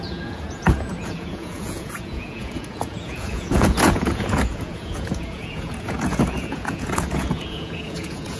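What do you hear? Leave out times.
Scattered knocks and rustles of wood being handled and worked by hand outdoors.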